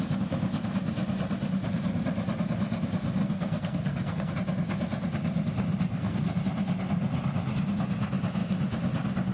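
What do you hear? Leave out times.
Steam locomotive passing, hauling a train of passenger coaches: its steady exhaust beat mixed with the rumble and clatter of the coaches' wheels on the rails.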